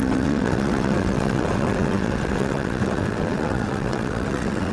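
Motorcycle engine running while riding, over a steady rush of noise. Its note fades under a second in, and the overall sound eases slightly.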